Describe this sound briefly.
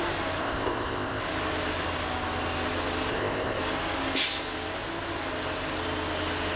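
Doosan DX225LC excavator's diesel engine working under load as it digs and swings, its pitch stepping up and down with the hydraulic demand.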